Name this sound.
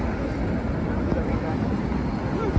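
car horn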